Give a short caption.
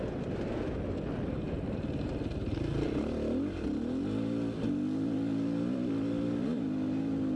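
Dirt bike engine running hard under way on a sand track.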